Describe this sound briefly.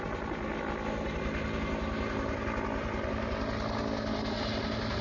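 Bell UH-1 Huey-type helicopter flying low overhead, its two-bladed main rotor beating steadily over the hum of its turbine engine, at a steady level throughout.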